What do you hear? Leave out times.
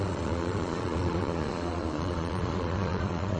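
Diesel engines of BEML BE1000 hydraulic excavators and a crawler bulldozer running steadily while digging and pushing iron ore fines.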